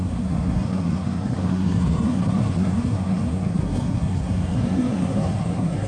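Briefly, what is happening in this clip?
Heavy diesel engine of earthmoving equipment running steadily with a deep drone.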